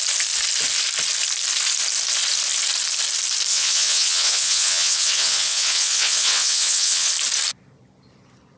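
Meat and water chestnut patties sizzling in hot oil in a nonstick frying pan, with a plastic spatula turning them. The sizzle cuts off suddenly near the end.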